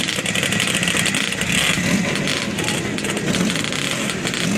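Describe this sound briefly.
Several vintage motocross sidecar outfits' engines running together at the starting gate, their revs wavering up and down as riders blip the throttles.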